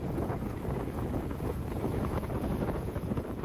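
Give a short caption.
Wind buffeting the microphone of a moving vehicle: a steady, loud rush with no distinct engine note standing out.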